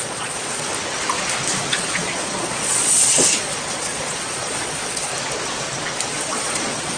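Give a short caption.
Rain falling steadily.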